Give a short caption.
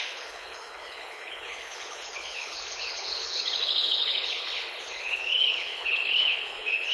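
Songbirds singing.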